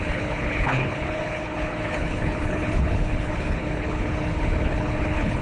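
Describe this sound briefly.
Vermeer D100x140 S3 horizontal directional drill rig's diesel engine running steadily, a low drone with a few held tones.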